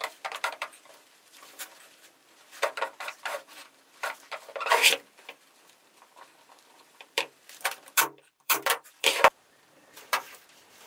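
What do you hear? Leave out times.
Upholstery fabric rustling as it is pulled and stretched over a wooden frame, with sharp clicks at irregular intervals from a pneumatic staple gun driving staples into the wood.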